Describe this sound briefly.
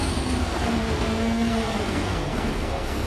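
Cummins ISBe diesel engine and Allison automatic gearbox of an Optare Solo M950 bus, heard from inside the saloon.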